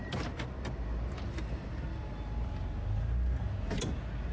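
Car interior: a steady low engine and road rumble that grows a little louder near the end as the car pulls forward. A few light clicks come in the first second or so, then one sharp click about four seconds in.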